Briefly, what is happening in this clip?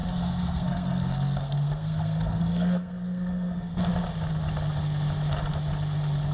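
Sea-Doo personal watercraft engine running steadily at cruising speed, with water rushing past the hull.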